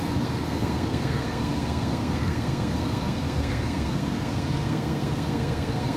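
Cabin noise of a Hudson-Bergen Light Rail car (Kinki Sharyo light rail vehicle) running at speed: a steady rumble of wheels on rails and running gear, with a faint steady high whine.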